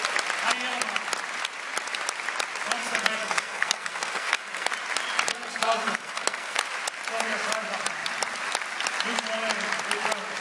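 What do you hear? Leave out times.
Concert hall audience applauding steadily, a dense patter of clapping, with short voices from people in the crowd heard over it now and then.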